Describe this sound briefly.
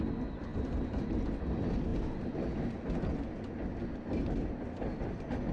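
Inside a BKM 802E low-floor tram under way: wheels rumbling on the rails with clicks and knocks over joints, and a thin high whine from the traction equipment.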